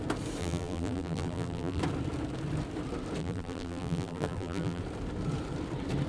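Rain hitting a car's windshield with the wipers running, over a steady low rumble heard from inside the moving car's cabin, with an empty autorack freight train rolling alongside. A few sharp ticks stand out.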